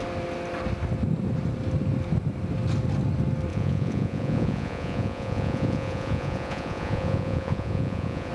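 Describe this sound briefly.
Boat engine running, with wind buffeting the camcorder microphone and a steady thin hum over the rumble.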